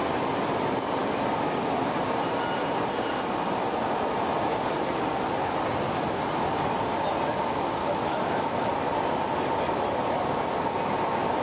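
CMI Folatex industrial dyeing machine running: dye liquor spraying and splashing inside the drum over a loud, steady machine noise with a faint steady whine.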